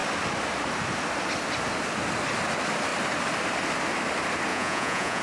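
Small sea waves breaking and washing over a rocky reef shore: a steady rush of surf.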